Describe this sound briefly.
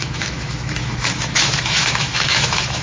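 Acrylic-painted copy paper being crumpled and kneaded by hand in the momigami technique.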